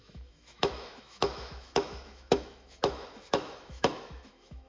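Orange plastic hammer striking the turbocharger, seven sharp blows about two a second, stopping about four seconds in. The turbo is being knocked into its flange because it is not seated far enough for the V-band clamp to close.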